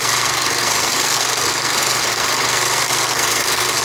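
A steady, loud, noisy drone with a low hum underneath, unchanging in level and pitch, that starts suddenly just before and runs on without a break.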